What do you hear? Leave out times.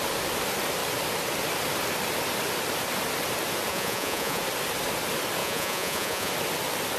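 River water rushing over the rocks and ledges of a shallow weir: a steady, even roar of white water.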